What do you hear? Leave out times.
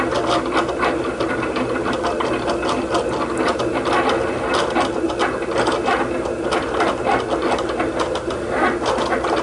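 Cricut Explorer Air 2 cutting machine running a cut, its motors whirring steadily as the mat feeds and the blade carriage travels.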